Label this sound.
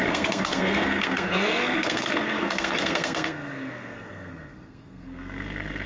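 car engine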